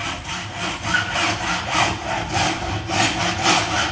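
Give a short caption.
Hacksaw cutting through plastic PVC conduit held in a vise.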